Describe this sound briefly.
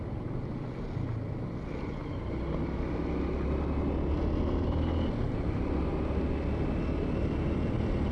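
A vehicle's engine running on the move, its pitch rising and falling as the speed changes, with wind noise on the microphone.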